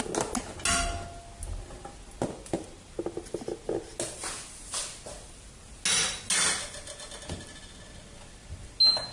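A metal spoon clinking and scraping against an enamel pot as it stirs chickpeas in water, with two sharper knocks about five and a half seconds in. In between, the spoon makes only light scattered ticks.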